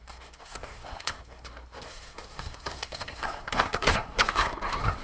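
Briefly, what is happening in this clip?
Large paper plan sheets being handled and unfolded.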